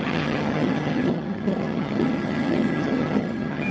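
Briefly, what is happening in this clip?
Paris Métro train (MF 67 stock) running along a station platform.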